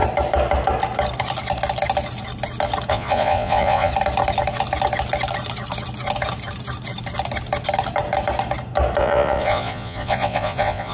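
A glass thermometer stirring a wet slurry of crystals in a glass beaker, clinking and scraping against the beaker wall in rapid runs of taps that ring briefly, with short pauses between the runs.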